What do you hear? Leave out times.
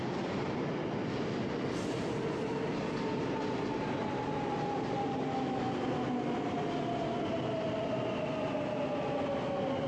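Metro de Madrid 9000-series (9400 subseries) electric train pulling into the platform and braking to a stop. The wheels rumble loudly as it enters, and the motor whine falls steadily in pitch.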